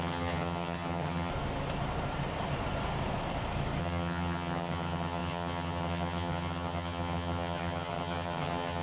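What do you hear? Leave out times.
Semi truck's diesel engine running steadily with a low, even hum.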